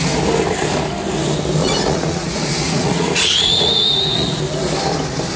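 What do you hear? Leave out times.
Battery-and-neodymium-magnet coil train running through a bare copper-wire coil track, a steady rattling noise.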